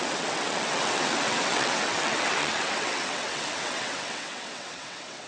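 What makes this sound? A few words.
sea waves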